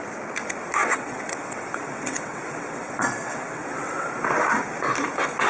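Light metallic clicks and clinks as a gutted lock cylinder and its small parts are handled, a few scattered taps with one short ring about two and a half seconds in, then soft handling noise near the end.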